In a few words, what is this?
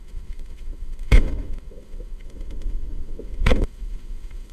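impact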